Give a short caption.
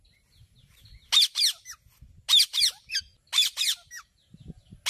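Rose-ringed parakeet giving short, shrill calls over and over, often two in quick succession.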